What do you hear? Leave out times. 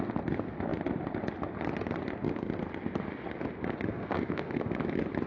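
Private fireworks rockets going off all over a town at once, many at a distance: a dense, unbroken mass of bangs and crackles with no pause.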